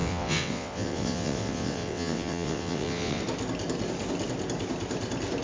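Small brass model steam engine running steadily, with a rapid, even ticking beat. A thump and rustling come in the first second, as a chair is got up from.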